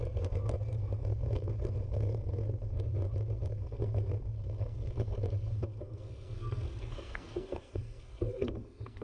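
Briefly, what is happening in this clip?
Road bike rolling over cobblestone paving, giving a loud rumble with dense rattling clatter.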